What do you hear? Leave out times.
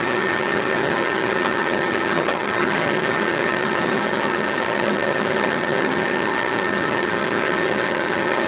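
Inside a JR 117 series electric train running at a steady speed: the traction motors' steady whine over the even rumble of the train moving along the track.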